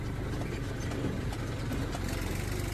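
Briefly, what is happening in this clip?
A red farm tractor's diesel engine running under way, heard from the driver's seat, with a steady low drone and rattling over the rough track.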